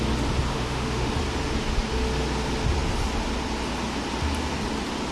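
Steady low hum with a hiss of background noise.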